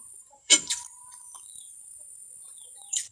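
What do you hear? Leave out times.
Eating sounds.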